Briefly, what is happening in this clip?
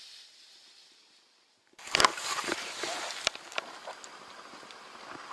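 Rustling of brush and dry leaves as the hunter moves.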